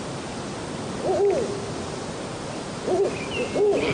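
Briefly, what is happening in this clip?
An owl hooting: about a dozen short hoots, some in quick pairs, spaced irregularly over a faint steady hiss. Light high clicks come between them.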